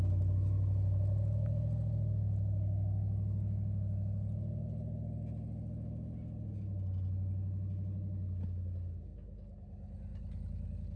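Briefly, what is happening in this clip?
Off-road vehicle engine pulling hard under load, with a steady low drone.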